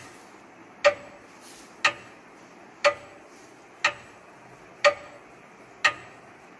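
A clock ticking, one sharp tick each second, each tick with a brief ring.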